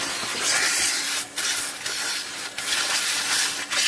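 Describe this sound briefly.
Numatic Hetty canister vacuum cleaner running with a steady motor hum, broken by irregular short, loud bursts as its metal wand nozzle sucks up debris and scrapes against the table and toy parts.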